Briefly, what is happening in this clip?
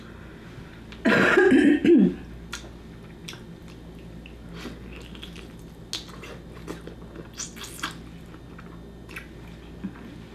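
Close-miked eating of saucy Cajun seafood by hand: chewing, lip smacks and scattered small wet clicks.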